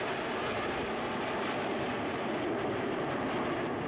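A formation of BAE Hawk T1 jet trainers flying past, with a loud, steady jet-engine noise.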